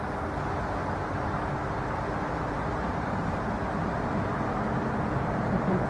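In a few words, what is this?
croaking call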